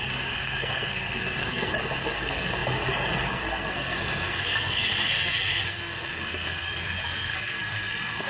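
Underwater ambience picked up through a camera housing: a steady hiss with crackle, and a louder rush of a scuba diver's exhaled regulator bubbles about five seconds in. The sound cuts off suddenly near the end.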